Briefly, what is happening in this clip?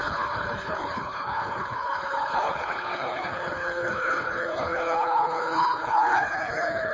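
Several fire apparatus sirens sounding at once, overlapping.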